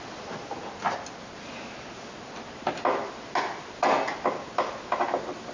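Screwdriver working a Phillips screw in the plastic inside-door-handle recess of a car's door trim panel: about a dozen sharp, irregular clicks, the loudest a little under four seconds in.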